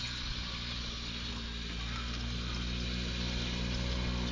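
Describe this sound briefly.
Early-1980s Par Car golf cart's two-stroke Harley-Davidson engine running under way.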